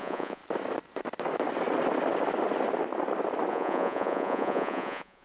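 Light single-engine airplane's engine and propeller noise while taxiing, heard through the headset intercom as a coarse rushing noise. It drops out briefly twice about half a second in, and again for most of a second near the end.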